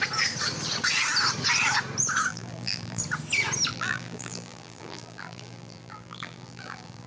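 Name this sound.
monkey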